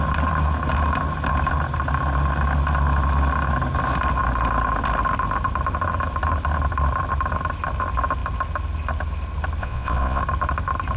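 Vehicle road noise heard through an onboard camera while moving along a street: a low rumble with a steady high whine and many light ticks.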